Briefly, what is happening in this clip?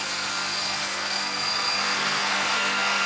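Cork sawing machine running.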